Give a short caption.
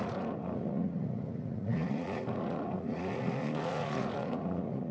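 2003 GMC Sierra 1500 exhaust through a Flowmaster Super 10 cat-back dual exhaust.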